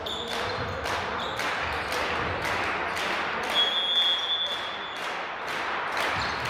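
Spectators in a sports hall clapping in a steady rhythm, about two claps a second, over general crowd noise, with a high whistle-like tone held for about a second midway.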